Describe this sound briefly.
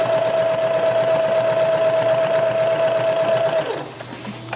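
Singer electric sewing machine stitching fabric.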